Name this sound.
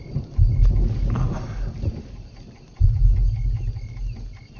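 cricket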